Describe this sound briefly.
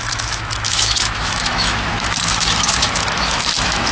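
Irregular rustling and light clicks of first aid items being handled and packed into a PVC roll-top dry bag, over a steady low rumble.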